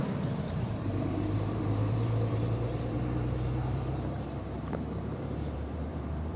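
A vehicle engine idling steadily as a low hum, with a few short bird chirps above it and a single click about four and a half seconds in.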